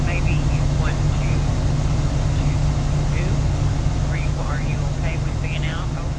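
A steady low rumble, heard as noise on a phone line, with a faint, broken voice speaking through it.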